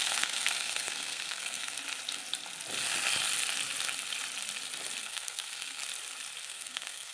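Sliced onions sizzling in hot oil with mustard and fennel seeds in a kadai. The hiss is loud at first and fades, swells again about two and a half seconds in, then slowly dies down as the onions settle into frying.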